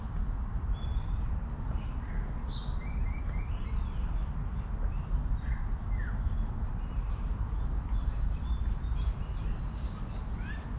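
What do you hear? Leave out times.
Small birds chirping in many short, scattered calls over a steady low rumble.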